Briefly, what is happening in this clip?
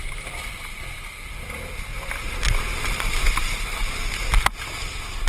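BMW parallel-twin adventure motorcycle riding along a muddy, puddled trail, heard through a helmet-mounted camera: a steady, muffled run of engine and wind noise, broken by a few sharp knocks.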